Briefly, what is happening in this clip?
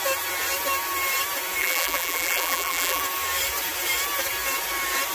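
Battery-powered chainsaw running and cutting into cedar: a steady motor whine, its pitch wavering slightly under load, over the hiss of the chain.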